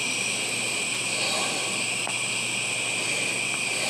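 Steady high-pitched chorus of insects, like crickets, trilling in the woods, with a single sharp click a little over two seconds in.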